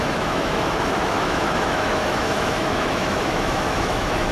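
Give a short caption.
Steady jet engine roar at low taxi power from a Boeing 777-300ER's GE90 turbofans as the airliner taxis, heard across the airfield as an even rushing noise.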